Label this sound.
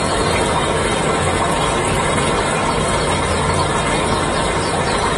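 background noise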